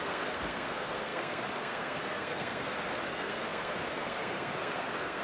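A small creek's water rushing steadily.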